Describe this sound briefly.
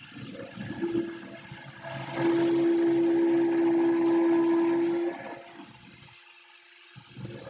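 Cordless drill boring a bent drill bit into a block of 2x4 wood in repeated runs, a way of straightening the bent bit.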